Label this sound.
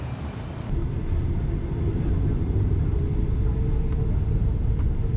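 airliner cabin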